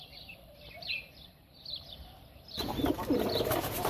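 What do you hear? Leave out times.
Pigeons cooing in repeated low pulses and flapping their wings, over steady rapid chirping of small birds.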